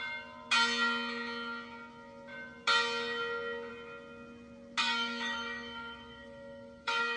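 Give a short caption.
Swinging bronze church bells of a five-bell tower tuned in B-flat, the clappers striking as each bell swings and every stroke leaving a long ringing tone. The ringing starts suddenly with a quick run of strokes.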